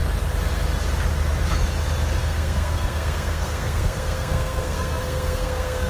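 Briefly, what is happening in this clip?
Alexander Dennis Enviro400 MMC double-decker bus on the move, heard from on board: a steady low engine and road rumble.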